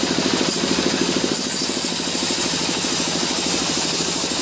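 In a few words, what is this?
bandsaw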